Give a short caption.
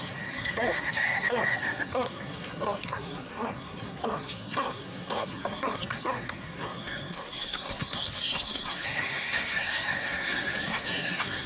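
Dawn chorus of many birds singing and calling at once: rapid high chirps and trills over lower, repeated calls.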